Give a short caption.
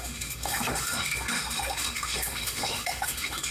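Spoon stirring tamarind juice in a glass mixing bowl.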